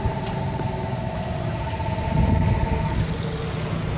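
Small go-kart engine running with a steady note that stops about three seconds in, and a low rumble that swells about two and a half seconds in.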